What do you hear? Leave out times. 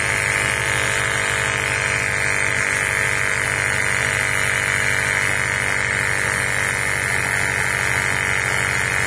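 A compact 12V portable tire inflator (air compressor) runs steadily while pumping up a flat scooter tire.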